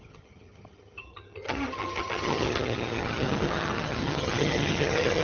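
Land Rover Freelander's 1.8 K-series four-cylinder petrol engine being started: a few faint clicks, then a short crank, the engine catches about one and a half seconds in and runs on at a steady idle. The car has a lumpy idle that the technician suspects comes from a faulty camshaft position sensor (code P0340).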